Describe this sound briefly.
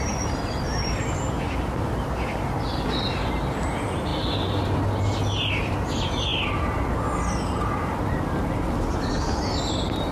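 Small songbirds chirping and calling in many short phrases over a steady outdoor background hiss.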